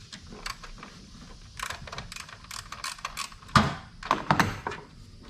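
Hand ratchet clicking in short runs as a 10 mm bolt is backed out, with two sharp knocks about four seconds in.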